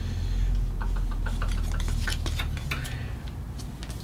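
Light clicks and taps as an RC biplane's interplane strut is handled and tried against the wing, bunched in the first half, over a steady low hum.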